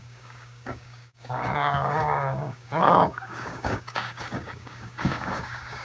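Growling, snarling sounds in several bursts, the loudest about three seconds in, over a steady low hum.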